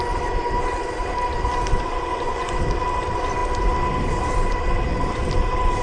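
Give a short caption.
An electric bike's motor whining steadily while the bike is ridden.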